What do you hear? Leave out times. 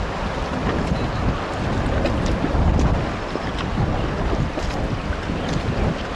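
Wind buffeting the microphone in uneven gusts, over the rush of fast-flowing floodwater.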